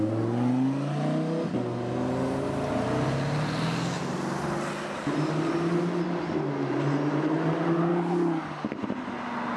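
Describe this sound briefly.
Lamborghini Huracan Spyder's 5.2-litre V10 accelerating.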